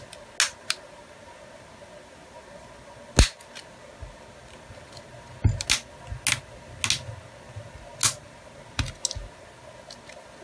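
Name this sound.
phone parts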